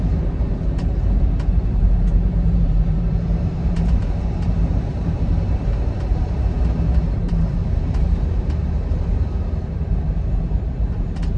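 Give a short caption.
Semi-truck on the move: steady diesel engine and road rumble.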